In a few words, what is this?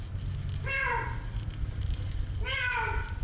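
cat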